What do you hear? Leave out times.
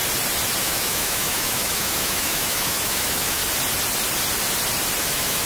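Loud, steady static like white noise, a corruption glitch in the recording.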